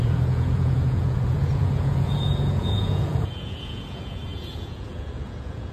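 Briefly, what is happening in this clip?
Street noise.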